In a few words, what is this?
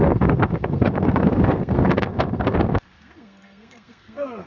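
wind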